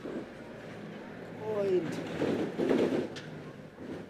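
A man speaking in short phrases: film dialogue, loudest near the end.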